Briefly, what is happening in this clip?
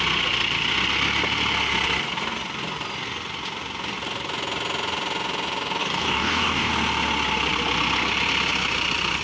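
Loaded light dump truck's diesel engine running, revving up and easing back in several long swells.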